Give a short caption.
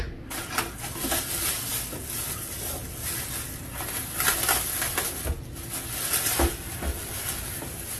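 Plastic bag crinkling and rustling as it is pulled off an indoor electric grill, with several knocks from the grill being handled.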